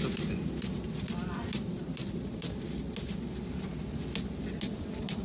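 Steady hammer blows, about two a second: eight strikes, a short pause, then four more.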